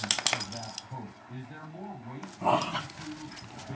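Metal dog tags on a collar jingling rapidly, about seven clinks a second, stopping about a second in. A short dog vocalization follows near the end, over faint TV speech.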